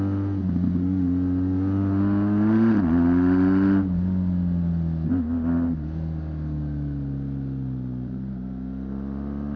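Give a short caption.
2017 BMW R1200 GS Rallye's liquid-cooled boxer twin on its stock exhaust, heard from onboard.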